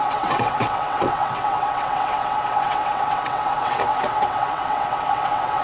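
A few light clicks and taps from a metal canopy rail and clear plastic canopy being handled, several in the first second and a couple around four seconds in, over a steady background hum.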